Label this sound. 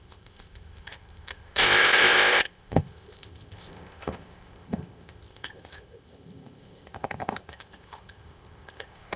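impact wrench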